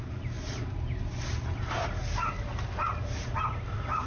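Stiff-bristle hand brush stroked repeatedly over fresh concrete, giving it a broom finish: soft scratchy strokes about two or three a second. Short high-pitched chirps sound over it in the second half.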